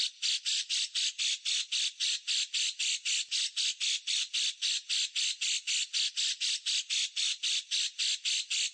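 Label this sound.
songbird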